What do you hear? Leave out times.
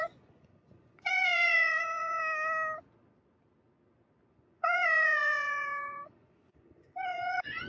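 Domestic cats meowing.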